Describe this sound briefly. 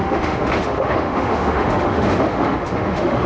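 Running noise heard inside a JR West 117 series 300-subseries electric train's motor car (MoHa 116) moving between stations. Wheels and traction motors give a steady rumble, with the clickety-clack of the wheels over rail joints.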